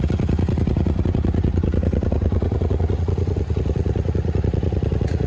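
Polaris RZR Turbo's twin-cylinder turbocharged engine idling steadily, heard close to its rear exhaust as an even, rapid pulsing. Its belt cover is off, leaving the clutches exposed.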